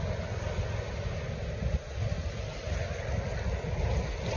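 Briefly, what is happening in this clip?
Ocean surf breaking and washing around a phone held at water level: a loud, steady rush of water with a deep rumble.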